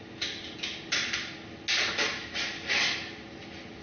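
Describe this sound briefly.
Speaker cables and their plugs being handled at the back of an AV receiver: a run of short rustles, scrapes and clicks.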